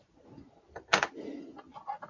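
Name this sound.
plastic model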